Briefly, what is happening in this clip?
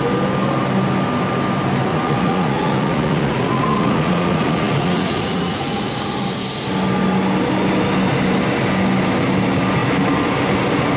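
Electric suburban train pulling out of an underground station platform: its traction motors whine, rising in pitch as it speeds up, over the steady running noise of the carriages.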